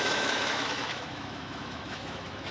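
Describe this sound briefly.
Car engine idling with its air intake removed and the throttle body open, while water is misted into it to clear carbon deposits; a steady high whistle sits over the engine noise.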